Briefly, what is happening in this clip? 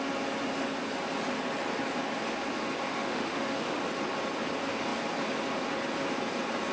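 Multitec G5 web offset printing press running steadily at speed: an even machine whir with a few held humming tones, unchanging throughout.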